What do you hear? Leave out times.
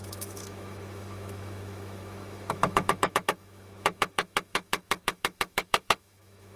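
Claw hammer tapping small nails into brass hinges on a wooden binder spine: a quick run of light strikes.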